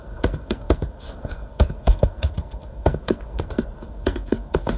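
Typing on a computer keyboard: irregular keystrokes in short runs with brief pauses between them.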